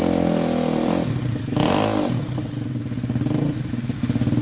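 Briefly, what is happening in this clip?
Yamaha Mio scooter's 215cc four-valve DOHC engine revved from idle.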